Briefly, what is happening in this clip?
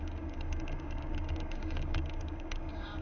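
Car cabin noise while driving at highway speed: a steady low road and engine rumble with a constant hum.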